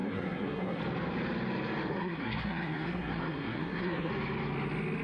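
Douglas DC-3 Dakota's two radial piston engines and propellers running as the plane flies past: a steady, even, low-pitched drone.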